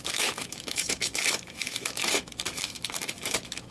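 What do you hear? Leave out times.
Football trading cards and their packs being handled and stacked.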